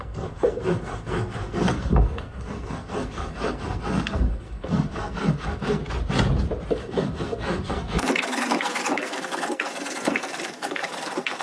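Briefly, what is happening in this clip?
Handsaw cutting through a thick rubber stable mat on a wooden workbench, with repeated rasping strokes as the warped interlocking edge is trimmed off so the mats can butt together.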